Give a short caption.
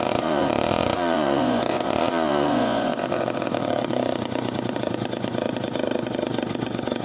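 Homelite 500 vintage two-stroke chainsaw running.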